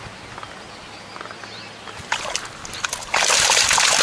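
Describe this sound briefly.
Mesh keepnet holding fish lifted out of the lake.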